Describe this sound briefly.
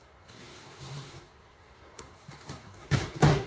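Large cardboard shipping box being handled: a few sharp knocks and thumps as it is tipped over and pushed about, with scraping and rustling as the packing tape is slit and the flaps are worked open.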